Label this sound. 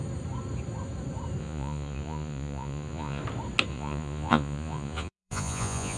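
air rifle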